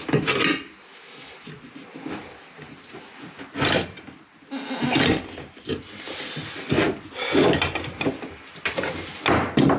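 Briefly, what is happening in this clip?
Irregular knocks, clunks and scraping as a small ride-on mower tyre is worked onto its rim by hand.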